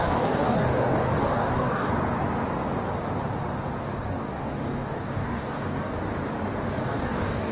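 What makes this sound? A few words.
train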